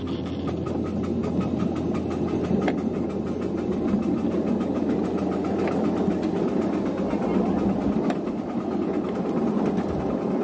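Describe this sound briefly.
Steady rumble of a ridable miniature train's cars rolling along the track, with sharp clicks now and then.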